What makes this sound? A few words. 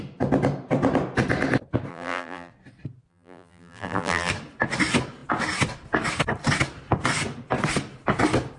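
woodworking hand tool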